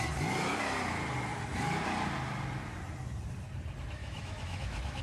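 Muscle car engine revved twice as it drives past, the pitch rising and falling each time, over a steady low rumble of engines.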